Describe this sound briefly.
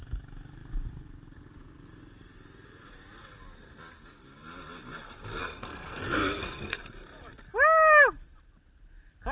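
Dirt-bike engine running and revving on a rough bush trail, with sharp knocks as the bike bumps over the ground.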